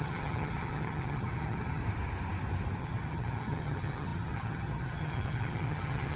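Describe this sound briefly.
Big-rig diesel engines running at low speed.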